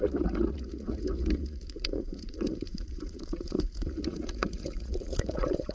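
Underwater noise picked up by a submerged camera: a continuous muffled rumble of moving water from a swimming diver, dotted with many small clicks and crackles.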